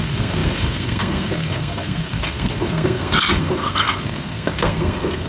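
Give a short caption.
Food sizzling on a large iron teppan griddle, with metal spatulas scraping and clacking against the hot plate as the noodles and sausages are turned and scooped. The sizzle is steady, broken by many sharp spatula clicks.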